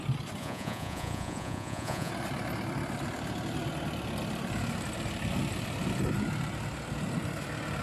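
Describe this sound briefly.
Farm tractor's diesel engine running under load while pulling a disc plough through the soil.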